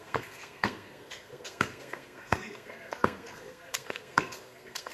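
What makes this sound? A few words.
basketball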